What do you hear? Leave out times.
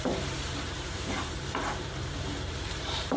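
Spatula stirring and mashing cooked elephant foot yam masiyal in a non-stick frying pan, knocking and scraping irregularly against the pan.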